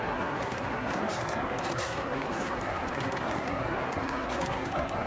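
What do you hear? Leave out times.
Steady cabin noise of a Boeing 747-8i in flight.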